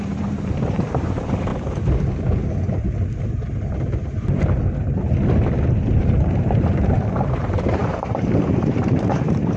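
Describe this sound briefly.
Car driving over a rough, damaged dirt road, heard inside the cabin: the engine hums steadily under the rumble of the tyres, with many small knocks and rattles from the bumpy surface.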